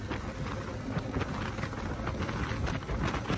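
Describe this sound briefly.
Wind buffeting the microphone over a dense, crackling rush of water spray, as when riding in an open motorboat, with a low rumble underneath.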